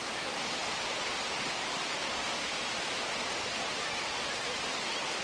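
Shannon Falls, a large waterfall, rushing steadily: a loud, even wash of falling water.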